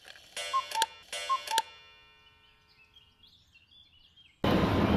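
A cuckoo-clock call, "cuck-oo" twice, each a higher note stepping down to a lower one and ringing on briefly. Near the end a loud, steady noise cuts in suddenly.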